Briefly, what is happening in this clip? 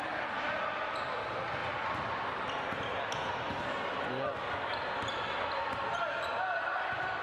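Basketballs bouncing on a hardwood gym floor during a full-court scrimmage, with indistinct players' voices and calls in a large gym.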